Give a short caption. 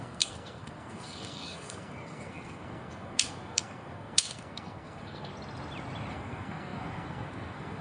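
Small campfire of bark and dry manuka wood crackling, with a few sharp pops, over a steady hiss. Birds chirp briefly now and then.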